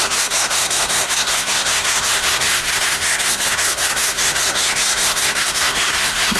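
Sandpaper rubbed by hand along oak, rapid even back-and-forth strokes at about five or six a second under firm downward pressure.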